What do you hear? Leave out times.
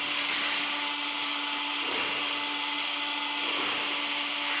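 Montorfano GE14 CNC wire bending machine running.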